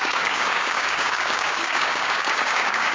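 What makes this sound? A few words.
applause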